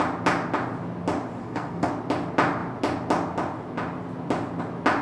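Chalk writing on a blackboard: a quick run of sharp taps and short scratchy strokes, about three a second, as the chalk hits and drags across the board.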